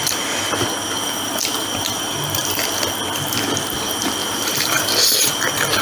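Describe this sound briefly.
Close-up eating sounds of fried chicken being bitten and chewed by hand: scattered wet mouth clicks and small crunches.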